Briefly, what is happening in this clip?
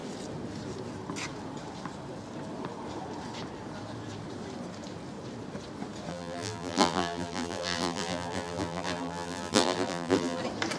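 Open-air tennis court between points, over a steady background noise.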